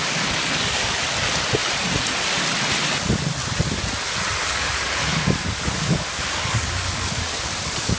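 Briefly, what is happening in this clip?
Heavy rain mixed with hail pouring down: a dense, steady downpour with a scattering of sharp knocks from hailstones striking hard surfaces.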